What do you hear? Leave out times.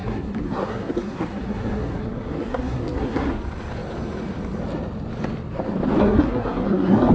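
Mountain bike rolling fast over a dirt and gravel trail.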